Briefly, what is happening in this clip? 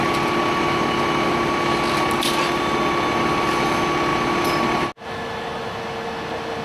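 Fire truck engine idling: a steady drone with a constant hum, broken by three short dropouts.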